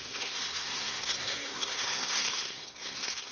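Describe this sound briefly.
Small electric motor of a portable battery grass cutter whining under load, its pitch dipping and wavering as it cuts.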